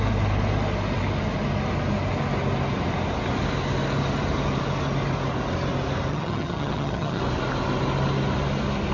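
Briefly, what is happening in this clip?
Diesel engine of a conventional semi-truck prime mover hauling a curtainsider trailer away across a gravel yard, its engine note stepping up and down several times as it pulls through the gears.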